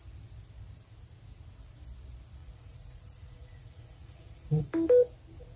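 A smartphone on charge gives a short chime of three quick tones about four and a half seconds in. It is the noise it repeats about every two minutes while charging.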